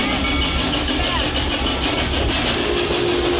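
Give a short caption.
Propane-fired narrow-gauge 4-4-0 steam locomotive and its passenger cars running past.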